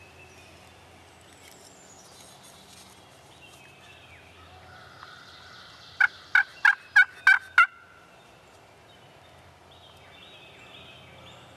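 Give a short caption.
Wild turkey calling.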